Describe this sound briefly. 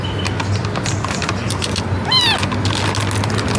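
Plastic cat food bag crinkling and rustling as it is handled and opened.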